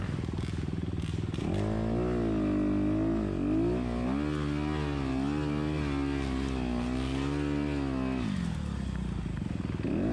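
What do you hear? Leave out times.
Honda CRF250RX dirt bike's 250 cc four-stroke single-cylinder engine running at low revs.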